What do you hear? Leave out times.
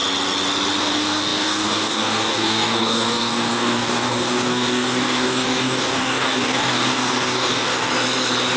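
Heavy bus engine running under load over steady tyre and road noise.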